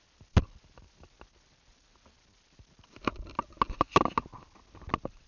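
Handling noise of an action camera: a sharp knock about half a second in, then a cluster of clicks, scrapes and rustles, followed by a few scattered knocks, as the camera is picked up and moved through dry leaves and ferns.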